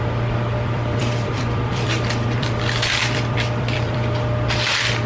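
Chewing with faint mouth clicks, then a paper bag and napkins crinkling in short bursts, about two and a half seconds in and again near the end.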